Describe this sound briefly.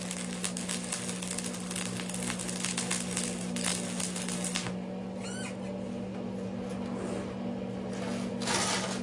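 Wire-feed (MIG) welding arc crackling and sizzling steadily as a bead is laid on steel, over a steady low hum.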